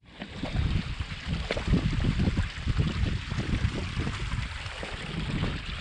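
Wind buffeting the microphone outdoors: a low, gusty rumble that rises and falls, over a steady rushing hiss. It cuts in suddenly right at the start.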